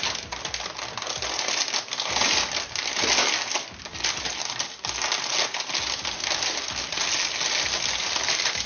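Clear plastic bag crinkling continuously as a sprue of grey injection-moulded model kit parts is handled and slid out of it.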